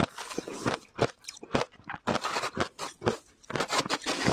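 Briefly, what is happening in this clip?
Shaved ice with passion fruit pulp and seeds being crunched and chewed in the mouth: a dense run of crisp crunches with a few short pauses.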